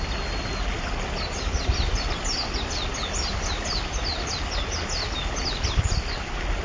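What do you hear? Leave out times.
Japanese white-eye singing.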